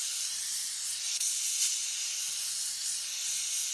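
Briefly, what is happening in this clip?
Gas brazing torch burning with a steady hiss while brazing a cracked stainless-steel exhaust bellows with filler rod. After a couple of faint clicks.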